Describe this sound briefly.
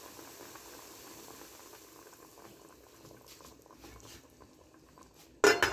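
Yogurt-and-water marinade boiling gently in a metal cooking pot (degchi) with the flame turned low.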